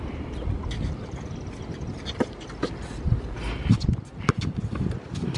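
A basketball bouncing now and then on an outdoor hard court, short knocks and thumps, over a low rumble of wind on the microphone.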